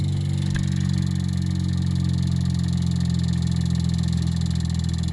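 A homemade reed-switch pulse motor's magnet rotor spinning after a hand start, running with a steady low hum.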